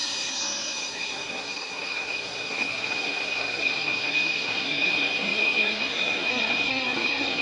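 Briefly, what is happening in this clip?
Paris Métro Line 9 train pulling out of the station and accelerating.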